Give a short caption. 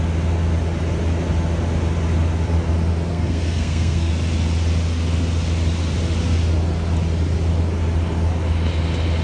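Single-engine Cessna's piston engine and propeller droning steadily in flight, heard inside the cabin as a loud, even low hum.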